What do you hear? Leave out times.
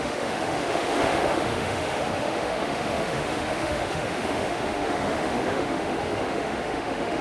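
Ocean surf: large waves breaking and washing in as a steady rush.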